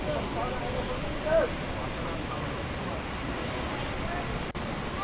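Open-air football match ambience: voices calling out across the pitch and touchline over a steady background noise, with a louder rising shout near the end.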